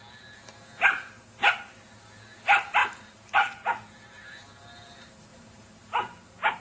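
Standard poodle puppy barking: eight short, sharp barks, mostly in quick pairs, with pauses between the pairs.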